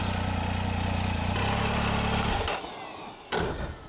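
Triumph Tiger 800XCx's three-cylinder engine idling steadily while the bike stands still. A little more than halfway through the engine cuts out abruptly, and a single sharp click follows about a second later.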